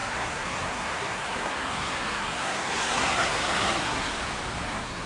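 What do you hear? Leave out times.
Small ocean waves breaking and washing up a sandy beach in a steady surf hiss.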